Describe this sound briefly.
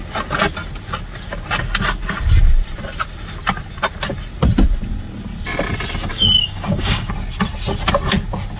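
Scattered light clicks and knocks as hands work the tilt steering column and its plastic covers.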